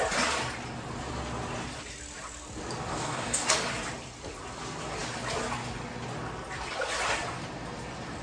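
A smoker's breathy puffs, drawing on and exhaling a cigarette about every three to four seconds. A steady hum from the coin laundry's running machines sits underneath.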